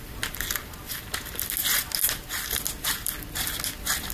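Store-bought slime being squeezed and pulled apart in the hands: faint, irregular sticky crackles and small pops.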